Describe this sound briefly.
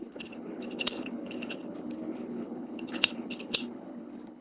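A knife slicing through a raw onion held in the hand, giving a series of crisp crunches with a few sharper snaps, over a steady low background hum.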